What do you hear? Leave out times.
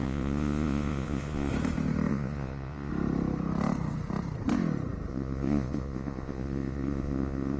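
Dirt bike engine running under the rider, revving up and down on a forest trail.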